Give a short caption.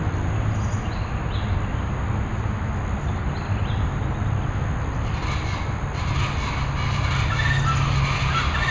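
Outdoor park ambience.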